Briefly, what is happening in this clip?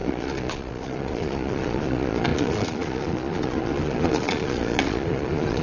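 Plastic cling wrap being pulled from its box and pressed over a glass bowl, with several sharp crackles of the film, over a steady background hum.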